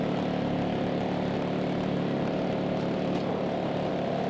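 Small engine running steadily at constant speed, a loud even hum, with two faint clicks about three seconds in.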